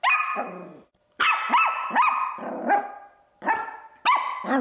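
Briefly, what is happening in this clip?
Bichon Frise puppy barking.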